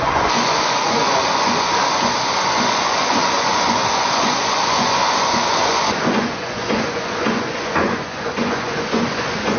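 Steady hiss of steam in a boiler house with a Lancashire boiler in steam. About six seconds in the hiss drops away and irregular clanks and knocks of machinery take over.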